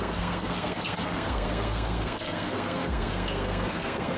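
Close-up eating sounds: scattered short clicks and smacks as spicy instant noodles are chewed and a metal fork works in a stainless steel tray, over a steady hiss.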